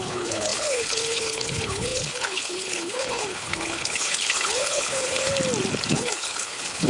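Mackerel pieces coated in masala sizzling and crackling in hot groundnut oil in a clay pot as more pieces are slid in. Under the frying a wavering voice-like tone, like humming, runs through most of it.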